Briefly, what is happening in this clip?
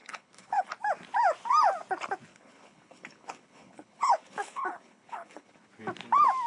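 Two-week-old German Shepherd puppies squeaking and whining in quick, high-pitched runs.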